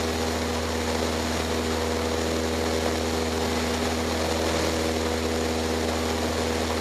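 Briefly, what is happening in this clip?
Cessna 152's four-cylinder Lycoming O-235 engine and two-blade propeller running steadily at a constant pitch in flight, heard from inside the cockpit.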